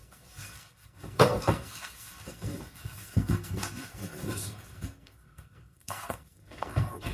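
Rummaging and handling of small tools and a solder spool on a wooden workbench: irregular clattering and knocks, the loudest about a second in.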